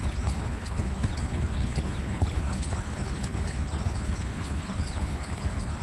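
A football kicked on a grass pitch: one sharp kick about two and a half seconds in and a few fainter touches of the ball, over a low steady background hum.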